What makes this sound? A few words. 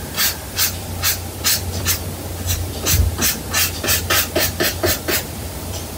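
paintbrush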